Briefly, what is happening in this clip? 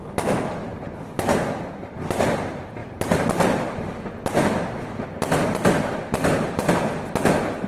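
Aerial fireworks going off, heard from inside a house.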